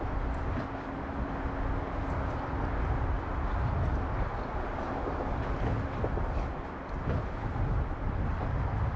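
Wind rumbling on the microphone, with a faint steady hum through most of it that stops about seven seconds in, and a few light clicks.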